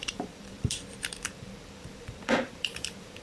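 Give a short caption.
Plastic Lego bricks being handled and pressed together on a table: an irregular run of small clicks and brief scrapes and rubs.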